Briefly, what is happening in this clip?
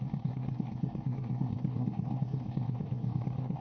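Single-cylinder diesel engine of a công nông farm truck running steadily under load while it drives its winch, hauling the cassava-laden truck up a rocky slope.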